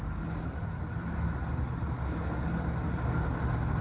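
2010 Chevrolet Corvette Z06's 7.0-litre V8 running steadily as the car drives toward the listener, with tyre and road noise, growing a little louder near the end.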